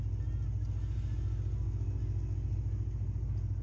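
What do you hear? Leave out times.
Four-wheeler (ATV) engines idling close by, a steady low rumble with an even pulse.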